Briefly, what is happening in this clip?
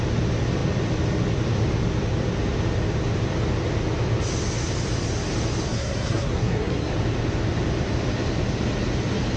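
Railway diesel locomotive engine running loud and steady.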